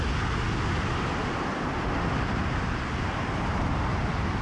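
Steady rush of ocean surf breaking and washing up a sandy beach, with a low rumble of wind on the microphone.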